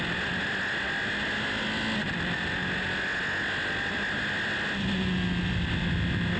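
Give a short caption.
Onboard sound of a Dallara-Volkswagen Formula 3 car's four-cylinder racing engine at full throttle.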